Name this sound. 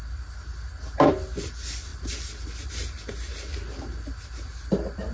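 room tone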